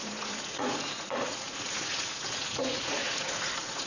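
Wooden spatula stirring chicken pieces through thick gravy in a frying pan, knocking against the pan three times, over a steady faint sizzle of the gravy cooking.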